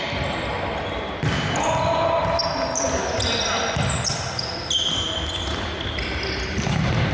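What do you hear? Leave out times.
Indoor five-a-side football in a sports hall: repeated sharp ball kicks and bounces off the hard court floor, short high squeaks of shoes on the court, and players calling out.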